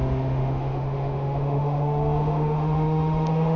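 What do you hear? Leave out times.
Suzuki GSX-R sportbike engine pulling steadily in gear, its revs rising slowly and smoothly as the bike gains speed, with a low rumble of wind and road noise underneath.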